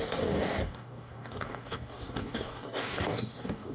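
Packing tape on a cardboard case being slit and the case's top flaps pulled open. There is a rasp of tape and cardboard in the first second, then scattered crackling and a second rustle of cardboard about three seconds in.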